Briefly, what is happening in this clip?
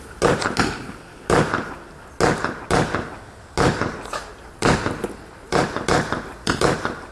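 A 200-gram consumer firework cake (Sunwing SW-C2086 Shooting Range) firing its tubes in sequence.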